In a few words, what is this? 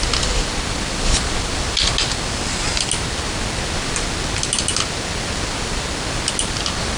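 computer mouse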